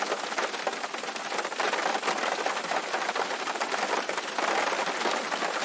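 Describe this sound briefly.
Rain falling on a corrugated tin roof: a dense, steady patter of countless drops.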